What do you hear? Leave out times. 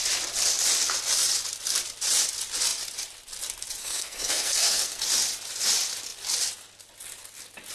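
Thin plastic bag crinkling and rustling in irregular bursts as a cat inside it licks and pushes at the plastic.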